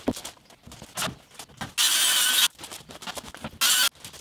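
Handheld circular saw cutting through a sheet of plywood in three short, loud bursts. Between the bursts come knocks and clatter as the plywood is handled.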